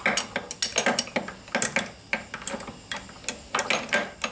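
Steel gears and shafts of an opened manual transmission clinking and rattling against each other as a shaft is lifted and worked loose by hand: a run of irregular sharp metallic clicks that stops near the end.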